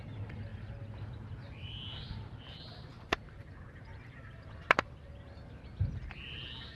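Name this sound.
rooster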